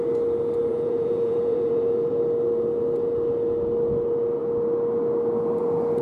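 A fire truck's warning siren holds one steady, unbroken tone, with no rise or fall in pitch. Under it runs the engine and road noise of a 2021 Pierce Arrow XT tractor-drawn aerial ladder truck driving away on an emergency run.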